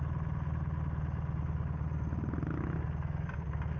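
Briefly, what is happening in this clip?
1967 Triumph Bonneville T120R's 650 cc parallel-twin engine running.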